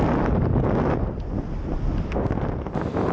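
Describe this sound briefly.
Wind rushing over the camera microphone of a paraglider in flight, gusting.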